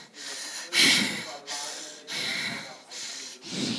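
A young woman breathing heavily and rapidly close to a handheld microphone, about two hard, noisy breaths a second.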